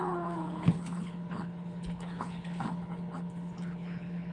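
Mukbang eating sounds while shrimp are peeled and eaten: a short hummed vocal sound at the start, a sharp knock about a second in, then faint scattered clicks and mouth sounds, over a steady low hum.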